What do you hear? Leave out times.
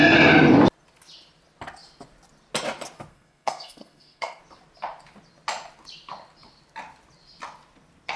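A horse whinnying.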